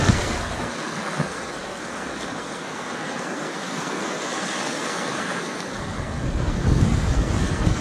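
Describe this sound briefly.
Whitewater river rushing around a kayak, a steady roar of churning water heard from a camera low on the boat, with wind buffeting the microphone.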